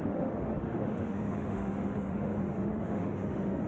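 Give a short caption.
Loud, steady rush of wind buffeting the camera's microphone in wingsuit flight, with a faint steady hum underneath.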